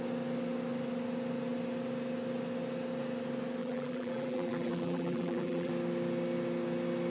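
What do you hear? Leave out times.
Fire engine's aerial ladder truck with its engine running at a steady speed, a steady hum.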